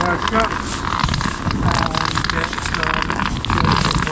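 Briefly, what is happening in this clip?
Indistinct voices talking throughout, with crackling and rustling of something rubbing against the covered microphone.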